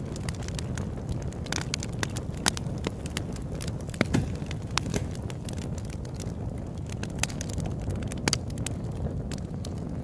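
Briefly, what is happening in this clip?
Log fire burning on a fireplace grate, crackling with irregular sharp pops over a steady low rumble of the flames.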